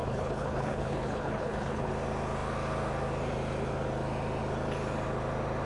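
Husqvarna YTA22V46 lawn tractor's 22-horsepower V-twin engine running steadily at full throttle while the tractor drives at about 7 miles an hour.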